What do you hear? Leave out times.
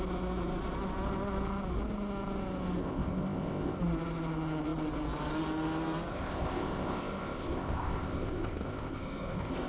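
Onboard sound of a 125cc two-stroke shifter kart engine at racing speed, its revs climbing and dropping again and again as it brakes into corners and accelerates out, with wind and road noise underneath.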